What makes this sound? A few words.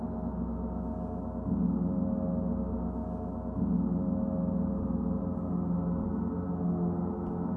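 gong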